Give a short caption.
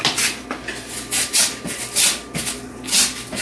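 Raw potatoes being grated on a cheese grater.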